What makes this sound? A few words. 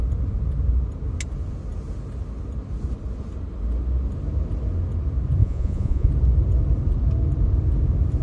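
car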